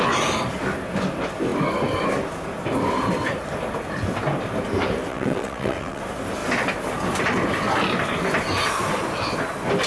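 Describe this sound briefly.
Pigs squealing inside a livestock transport truck: repeated short high squeals, one after another, over a steady rumble.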